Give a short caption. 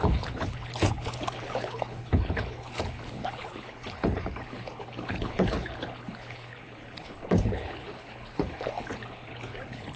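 Kayak paddle strokes on a river.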